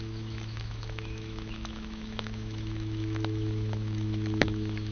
Morasko, road towards the nature reserve - rain deflector
(binaural) crunch of rain drops falling from the trees on my umbrela. turbulent plane roar. wraped in a web of bird chirps.